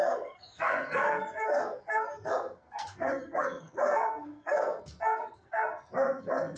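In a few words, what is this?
dog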